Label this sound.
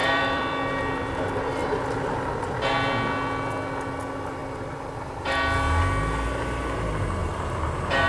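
church bell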